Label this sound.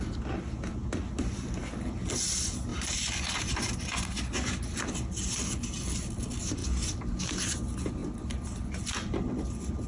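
paper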